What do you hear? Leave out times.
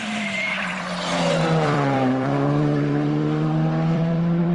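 Škoda Fabia R5 evo rally car's turbocharged four-cylinder engine at full speed, passing close by on a tarmac stage.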